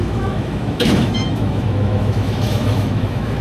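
Steady low electrical hum of an open refrigerated display case in a shop, with one short, sharp noise about half a second in.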